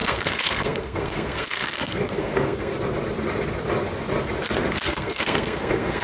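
Clear plastic sleeve around printed booklets crinkling as it is handled, in short scattered rustles, the clearest about one and a half seconds in and again about five seconds in.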